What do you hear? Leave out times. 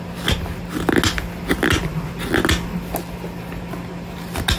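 Mora 106 carving knife slicing shavings from green oak while roughing out a spoon.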